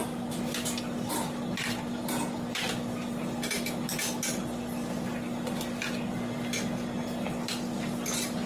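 Metal kitchen utensils clicking and clattering against a metal rack and an aluminium foil pan as pieces of smoked rib meat are handled, about a dozen sharp clacks at irregular intervals, the loudest about one and a half and two and a half seconds in. Under it runs a steady low hum.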